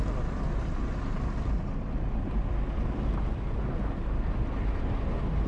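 Wind buffeting the microphone on a sportfishing boat out at sea: a steady rumble with the wash of water around the hull.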